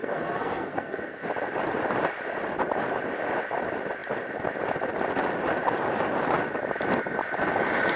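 Longboard wheels rolling on rough asphalt: a steady rushing hiss full of small irregular clicks from the road grit, with wind on the microphone and a thin steady whine above it.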